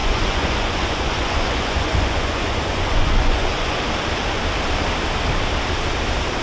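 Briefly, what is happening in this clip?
Strong gusty storm wind buffeting the microphone over a steady rushing noise.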